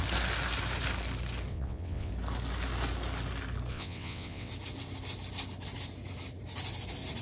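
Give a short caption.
Chef's knife sawing through a seaweed-wrapped gimbap roll on a wooden cutting board: repeated rasping strokes.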